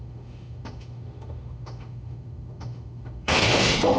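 Bonded carbon fibre shear test piece failing under a chain pull of about 2,450 pounds: a sudden loud bang about three and a half seconds in, dying away over most of a second. Before it, faint ticks about once a second.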